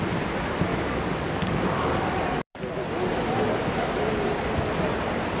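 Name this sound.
rain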